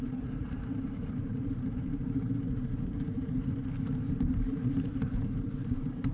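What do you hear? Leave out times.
Garden-scale model train running along its track.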